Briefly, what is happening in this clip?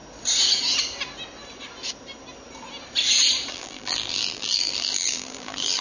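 A group of caged zebra finches calling in short, repeated bursts.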